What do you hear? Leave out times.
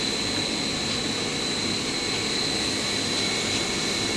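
Steady running noise of a PVC braided hose extrusion line, with a constant high-pitched whine throughout.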